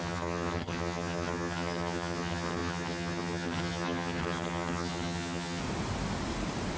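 Steady rush of a waterfall pouring into a rock pool, with a split-second dropout about a second in.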